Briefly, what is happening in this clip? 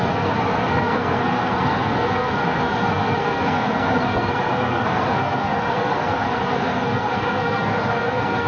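Stadium crowd noise with a steady drone of many horns blown together in the stands, unbroken throughout.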